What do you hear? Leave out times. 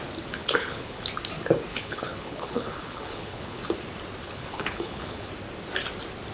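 Close-up eating sounds from fried fish being eaten by hand: chewing and mouth smacks. These come as irregular short clicks, with a few louder ones.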